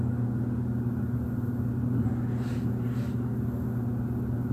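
Steady low hum in the room, with a faint brief rustle about two and a half seconds in.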